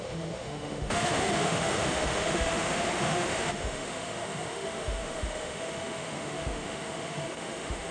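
Magic Bullet blender motor running as it purées a cup of cooked, watery tomato salsa. It gets louder about a second in and settles to a slightly lower steady running sound after a few seconds.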